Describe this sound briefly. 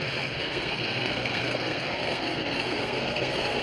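Engines of a twin-engine propeller airplane running steadily.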